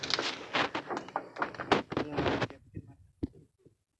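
Footsteps knocking and thunking on a rusty corrugated metal roof: a dense run of knocks for nearly three seconds, then a few sparse thunks.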